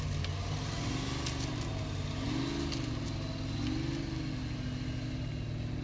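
Formula Offroad buggy engine running hard under load on a steep climb, its pitch rising and falling about once a second as the throttle is worked.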